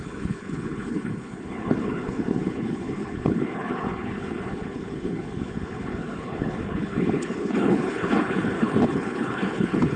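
Jet engines of airliners heard at a distance: a steady low noise with a faint whine above it, with wind buffeting the microphone.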